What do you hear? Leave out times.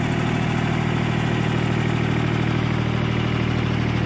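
Gehl 1620 mini skid steer's Isuzu diesel engine running steadily.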